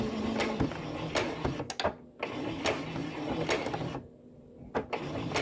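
Domestic sewing machine stitching a fabric hem, its mechanism running with sharp clicks every half second to second. It stops briefly about four seconds in, then starts stitching again.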